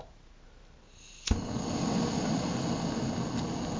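Hand-held gas torch on a canister being lit: a short hiss of gas, a sharp click about one and a half seconds in as it ignites, then the flame burning with a steady hiss.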